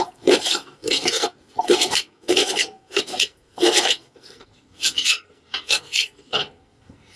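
A knife chopping through a bunch of thin green stalks against the bottom of an upturned steel bowl. Short scraping cuts come about two a second, with a brief pause about four seconds in.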